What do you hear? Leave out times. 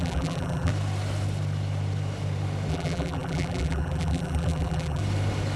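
Boat engine running at a steady pace.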